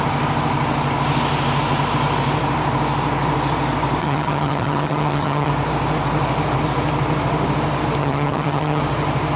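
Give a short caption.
A diesel railcar's engine idling at the platform with a steady hum.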